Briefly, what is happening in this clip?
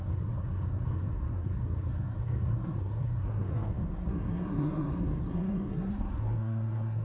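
Subaru WRX STI's turbocharged flat-four with an aftermarket Invidia exhaust, heard from inside the cabin at autobahn speed over road and tyre noise.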